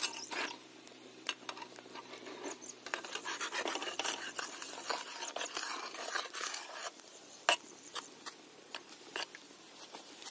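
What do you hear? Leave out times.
Bar soap boiling in water in an iron kadai over a wood fire: a steady run of small pops and crackles from bursting bubbles and burning wood.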